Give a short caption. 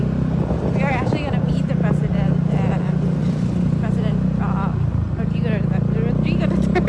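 Motorcycle engine running steadily while riding, heard from on the bike, under a person's voice.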